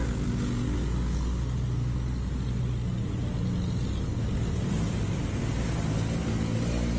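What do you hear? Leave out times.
Road traffic passing close: motorcycles, motor tricycles and a jeepney, their engines running with a steady low hum.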